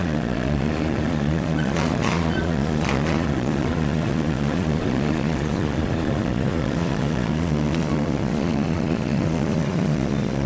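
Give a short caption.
A boat engine running with a steady low drone.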